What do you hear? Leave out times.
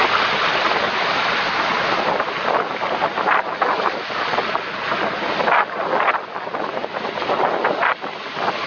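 Rushing noise of riding a motor scooter on a wet, flooded road: wind buffeting the camera microphone, mixed with the tyres hissing and swishing through water.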